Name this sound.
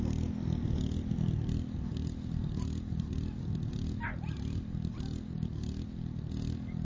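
engine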